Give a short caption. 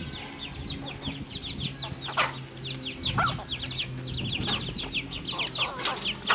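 Free-range chickens, hens and roosters, clucking low and softly while they peck and feed.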